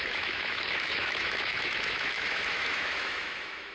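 Crowd applause, a dense spatter of clapping that swells and then fades away.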